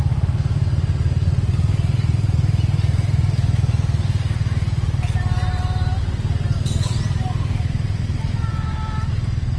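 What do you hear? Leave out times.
Short pitched macaque calls: a few brief level calls.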